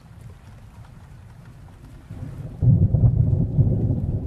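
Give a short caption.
Steady rain hissing.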